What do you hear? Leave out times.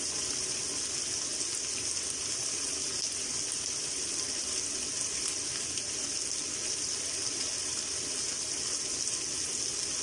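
Ground pork sizzling steadily in a nonstick frying pan, with a few faint clicks now and then.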